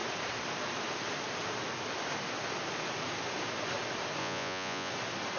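Waterfall and the cascades below it, a steady rush of falling water.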